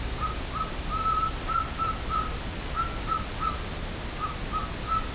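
Cockatiel giving a run of faint, short calls, all at about the same pitch, in three quick groups of three to six notes starting about half a second in.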